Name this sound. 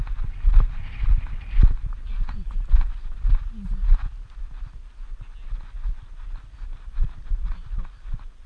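horse hooves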